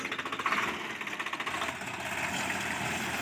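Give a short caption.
Diesel tractor engine running under load, driving a PTO-powered rotavator whose blades churn the soil. This is a test run of the PTO after a repair for the PTO gear slipping into neutral.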